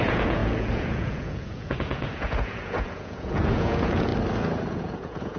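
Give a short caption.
Battle sounds of gunfire and explosions.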